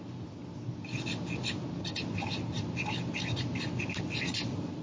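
Sharpie marker writing on paper: a run of short, faint, irregular strokes starting about half a second in as words are written out.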